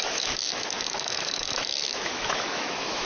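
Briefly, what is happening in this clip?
Baitcasting reel whirring in two spells under the load of a hooked shark, over steady surf and wind on the microphone.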